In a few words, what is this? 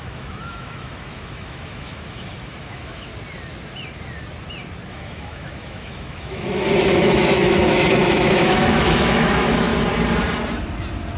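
vehicle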